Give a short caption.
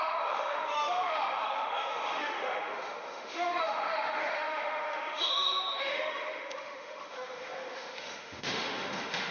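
Indistinct shouts and calls of futsal players echoing in an indoor sports hall, with the thuds of the ball being kicked and striking the hard court.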